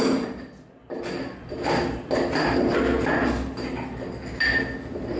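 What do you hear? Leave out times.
Hammer driving a steel chisel into ceramic wall tile and concrete. It strikes in scattered blows.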